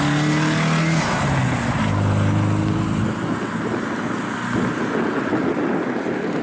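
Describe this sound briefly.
Historic rally cars accelerating hard past, one after another, each engine note climbing and dropping back in steps as it shifts up through the gears.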